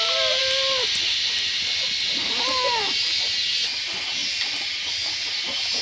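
A few short pitched animal calls: two overlapping near the start and one rising and falling about two and a half seconds in, over a steady high hiss.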